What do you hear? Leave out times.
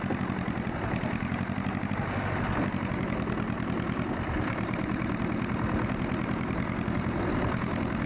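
Ursus C-330 tractor's two-cylinder diesel engine running steadily as the tractor is driven, its firing beats even and unbroken.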